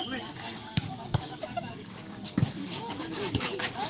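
A short referee's whistle blast at the very start, then three sharp smacks of a volleyball being hit over about the next two seconds: the serve and the rally that follows.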